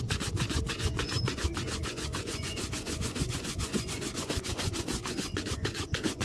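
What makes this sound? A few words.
shoe brush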